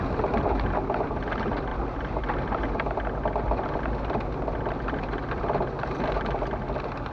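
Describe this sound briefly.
Jeep Wrangler TJ's engine running at low trail speed, heard from inside the cab, with tyres crunching over a rocky dirt trail and the body and gear rattling.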